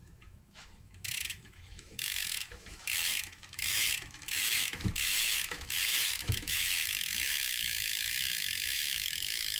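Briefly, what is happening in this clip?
Stock Sapient BMX rear hub's pawls ratcheting as the wheel freewheels: several short bursts of clicking.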